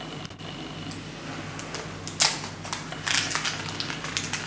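Small plastic model-kit parts and their clear blister packaging being handled, giving scattered light clicks and crinkles. The sharpest click comes about two and a half seconds in, with a quick run of clicks a second later.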